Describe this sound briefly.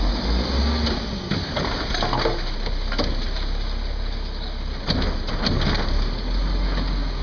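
Recycling truck's diesel engine running while its hydraulic Curotto Can II arm grips two 64-gallon plastic carts at once, lifts and dumps them into the can, and sets them back down.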